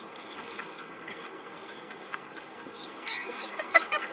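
Mallard hen and ducklings calling: a quick run of short, high calls about three seconds in, over faint background noise.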